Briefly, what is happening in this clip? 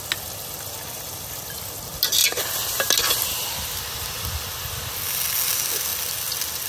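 Metal tongs knocking against a ceramic plate as a whole cooked chicken and a clump of cooked green stems are set onto it.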